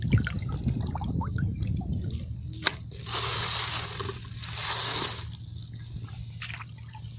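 Shallow seawater sloshing and trickling as a spider conch shell is handled and dropped into a bucket. Small clicks early on, a sharp knock about two and a half seconds in, then two short bursts of noise around the middle.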